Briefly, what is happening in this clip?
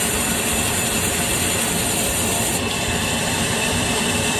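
Large wheeled band saw running and cutting through a log: a continuous mechanical racket with a strong high hiss, its tone and loudness shifting a few times as the log is worked through the blade.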